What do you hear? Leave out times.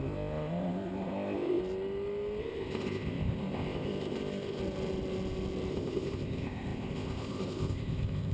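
Car engine pulling hard through a run of bends, its revs climbing and falling several times.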